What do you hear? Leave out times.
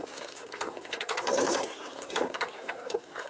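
Sped-up construction-site noise from siding work.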